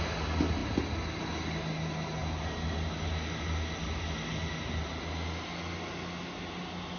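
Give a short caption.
Class 158 diesel multiple unit's underfloor diesel engines running under power as it pulls away, a steady low drone that fades as the train draws off into the distance.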